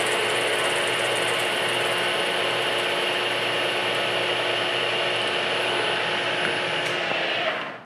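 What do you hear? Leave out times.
A milling machine spindle runs steadily while a drill counter-drills a tapped hole in a metal block, over a constant hum and the hiss of cutting.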